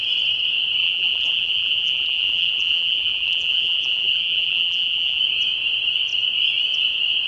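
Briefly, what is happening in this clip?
Dense chorus of spring peepers, many high peeps overlapping into one steady, shrill wall of sound.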